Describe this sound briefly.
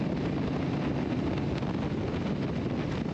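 Harley-Davidson Iron 883's air-cooled V-twin running through a Vance & Hines exhaust, held steady at a cruise of about 50 mph, with wind rushing over the microphone.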